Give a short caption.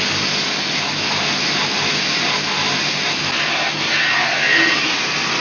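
Steady machine hum and hiss from workshop equipment, with a low pulsing hum.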